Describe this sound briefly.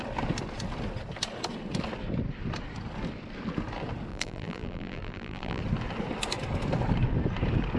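Mountain bike ridden over a wooden slatted boardwalk, with wind buffeting the microphone.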